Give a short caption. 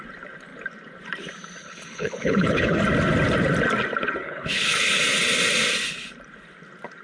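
Scuba diver breathing underwater through a regulator: three slow breath cycles, each a loud rush of exhaled bubbles together with the regulator's hiss, with quieter water noise between.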